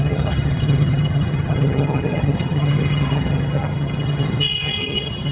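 A vehicle engine idles close by in queued traffic, a steady low pulsing hum. About four and a half seconds in, a vehicle horn honks once, briefly, the loudest sound here. Voices murmur faintly beneath.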